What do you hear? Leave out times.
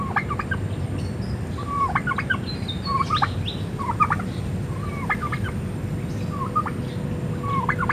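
Short, sharp bird calls repeated irregularly, often two or three close together, over a steady low background hum.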